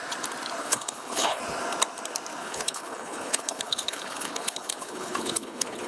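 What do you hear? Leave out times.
Scattered light metallic clinks and rattles of hand tools and parts being handled at an electric forklift's drive motor.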